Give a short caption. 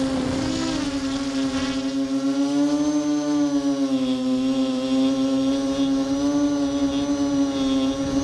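Brushless motors and propellers of an Armattan Tilt FPV quadcopter whining steadily in flight, heard close up from the craft itself.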